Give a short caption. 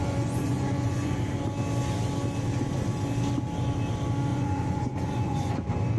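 Sumitomo 490 crawler excavator's diesel engine and hydraulics running steadily under digging load, heard from the cab, with a steady whine over a deep rumble. Scattered clunks and scrapes come from the bucket working soil and stones.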